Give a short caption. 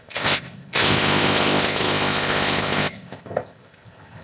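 Cordless impact wrench hammering on the spindle nut of a rear wheel bearing hub as it runs the nut down tight.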